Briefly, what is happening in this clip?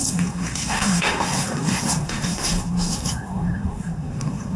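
Hands crushing and crumbling a dried baking soda cake topped with sprinkles: irregular dry crunches and crackles.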